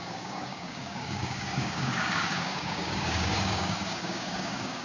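Brick-built model of the DB V188 (BR 288) twin-unit diesel locomotive running fast on plastic toy-train track at speed step 8: the steady running noise of its motors and wheels on the track. It grows louder as the locomotive passes close, about two to three seconds in, then fades as it moves away.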